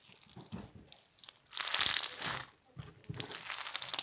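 Slushy slime being squeezed and worked by hand, crackling and crunching. It is faint for the first second and a half, loudest about two seconds in, then goes on as a steady crackle.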